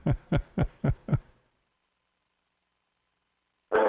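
A man coughing: a quick run of about six short coughs, each weaker than the last, that stop about one and a half seconds in. The cough is put down to allergies.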